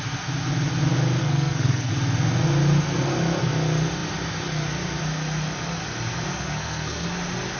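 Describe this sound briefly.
Corded electric drill mounted in a homemade drill-press stand, running and boring into a metal plate.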